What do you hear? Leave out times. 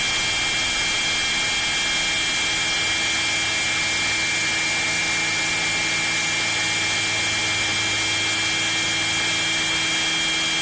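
Radio-controlled scale model helicopter's motor and drivetrain running in flight, heard from inside the fuselage: a loud, steady high whine over a hiss.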